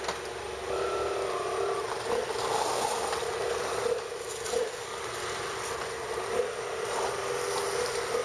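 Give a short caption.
Motorcycle engines idling.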